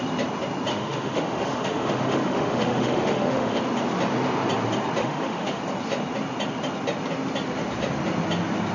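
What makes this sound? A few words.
percussion music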